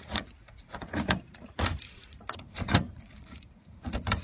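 Keys jangling on a key ring while a key is pushed into and worked in a Honda Civic's door lock, with a string of irregular metallic clicks and rattles. The lock is jammed and won't turn.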